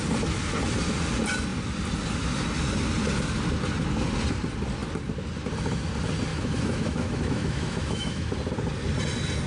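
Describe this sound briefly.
TasRail diesel-electric freight locomotives approach with a steady engine note that climbs slightly.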